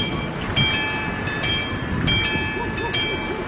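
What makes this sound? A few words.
crossing bell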